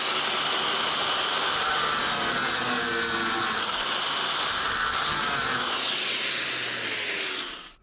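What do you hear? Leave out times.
Angle grinder with a large cutting disc cutting through a worn steel plow bolt.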